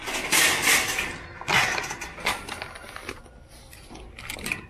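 Wire shopping cart being pulled out of a nested row, rattling and clanking, with a sharp knock about two and a half seconds in and a few lighter clicks near the end.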